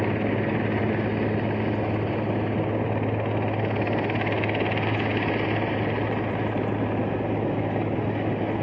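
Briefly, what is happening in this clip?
Helicopter hovering, a steady drone of rotor and engine with a constant low hum.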